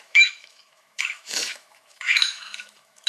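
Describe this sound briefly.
A metal spoon clinking against a ceramic bowl, several light strikes that ring briefly, mixed with repeated sniffles through a stuffy nose, typical of a head cold coming on.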